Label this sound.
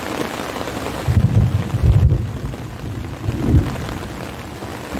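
rain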